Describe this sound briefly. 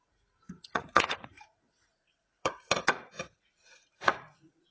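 Plates of potato chips being lifted and set down on a tabletop: a series of sharp knocks and clinks.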